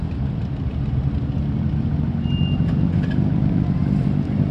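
Classic cars driving slowly past one after another, a steady low engine drone that grows a little louder.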